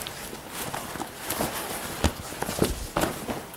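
Whole sheep/goat leather hides being handled and folded over a cardboard box: irregular soft rustling, flapping and light knocks, a little louder in the second half.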